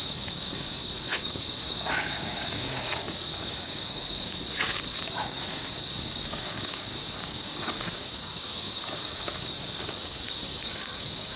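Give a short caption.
Steady, high-pitched insect chorus, with a few light clicks and taps of a knife cutting raw meat by hand.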